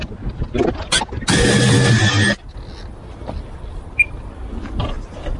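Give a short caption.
Handheld electric starter spinning a model aircraft engine by its spinner.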